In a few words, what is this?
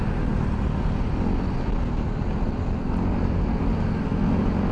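motorcycle, voice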